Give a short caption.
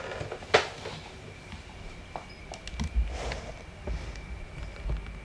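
Handling noises in a small room.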